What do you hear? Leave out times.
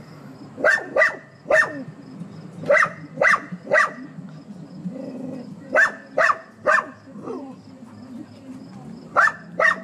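Small dog barking at a hedgehog curled into a ball, in quick clusters of two to four sharp barks with short pauses between.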